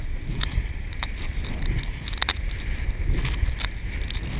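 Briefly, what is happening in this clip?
Wind buffeting a camera microphone carried on a paraglider pilot's gear during aerobatic manoeuvres: a low rumble with scattered crackles and flaps.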